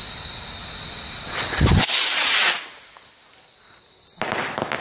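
Diwali firework rocket taking off with a loud hiss about two seconds in. About two seconds later comes a quick string of sharp cracks as the bijli crackers taped to it burst in the air, one after another. Crickets chirp steadily before the launch.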